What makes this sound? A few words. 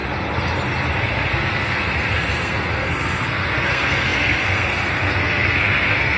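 jet engine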